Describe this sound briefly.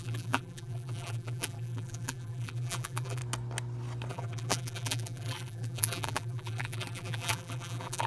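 Thin clear plastic packaging of a small die-cast model airliner being handled and opened: crackling, clicking and scraping plastic.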